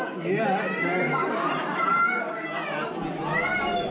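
Children's voices talking and calling out over the chatter of other visitors.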